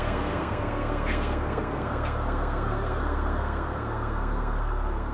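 A low, steady drone with a faint hiss over it, and two soft brief sounds about one and two seconds in.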